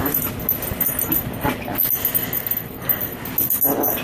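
Small dog playing and lunging about on carpet, with light metallic jingling throughout and three short sounds from the dog, near the start, in the middle and near the end.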